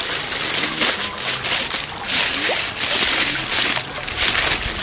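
Aluminium foil crinkling and rustling as hands fold and press it into a packet around tomato slices, in a run of uneven crackles.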